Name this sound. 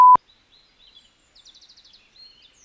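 censor bleep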